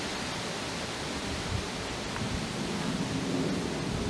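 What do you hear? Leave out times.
Boeing 747-8 freighter's four GEnx-2B turbofans heard high overhead.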